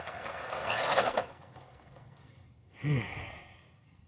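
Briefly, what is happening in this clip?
Tyco Twin Turbo Lamborghini RC car, running its stock motors on a 3S LiPo, driving up on concrete.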